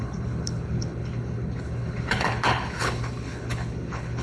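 Containers being handled while the shrimp cure is filled: a few sharp knocks and clicks about halfway through, over a steady low hum.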